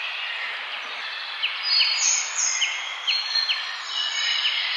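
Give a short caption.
Rice frying and sizzling in a hot pan as it is stirred and tossed with a wooden spoon.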